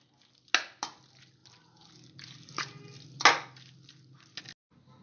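A spoon mixing raw chicken pieces with a wet garlic and green chilli paste in a stainless steel bowl: soft wet squishing with a few sharp clinks of the spoon against the bowl, the loudest about three seconds in.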